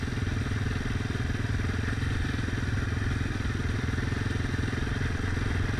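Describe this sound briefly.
Off-road motorcycle engine running steadily at a cruising pace, heard from a camera riding along on a following bike on a dirt track.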